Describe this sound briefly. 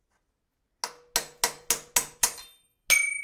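Hammer striking a steel punch to drive the upper headset cup out of a bicycle head tube: six quick bursts of metallic taps with pauses between, as the press-fit cup is worked loose.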